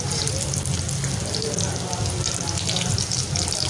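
Egg-coated bread slices sizzling in hot ghee on a flat tawa, with a steady crackle of small spitting pops.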